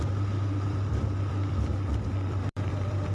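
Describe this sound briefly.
Steady low drone of a vehicle's engine and tyres on a wet road, heard from inside the cabin while driving at highway speed.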